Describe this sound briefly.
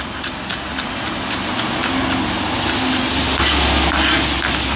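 Kitchen knife chopping a green vegetable on a plastic cutting board.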